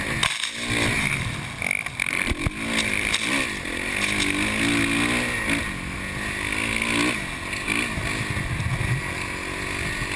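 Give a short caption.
Dirt bike engine revving up and falling back again and again as it is ridden hard through the sand, with wind rushing over the camera microphone.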